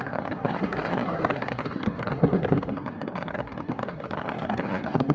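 Fireworks display: a rapid, unbroken barrage of bangs and crackles from many shells bursting at once.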